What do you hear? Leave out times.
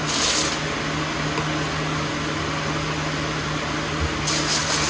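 Steady low hum of an appliance in the room.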